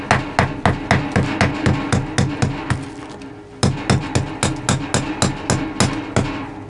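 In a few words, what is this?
hammer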